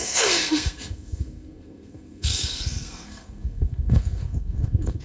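A dog breathing noisily and snorting close to the microphone, then several dull thumps as the phone is handled, the loudest about three and a half seconds in.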